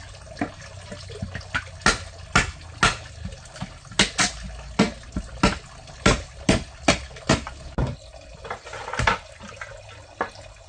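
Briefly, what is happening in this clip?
Machete striking and chopping bamboo.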